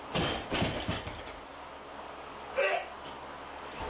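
A 150 kg barbell loaded with rubber bumper plates bouncing and rattling to rest on the floor after being dropped from an overhead snatch, several clanks in the first second and a half. A short vocal sound from the lifter about three seconds in.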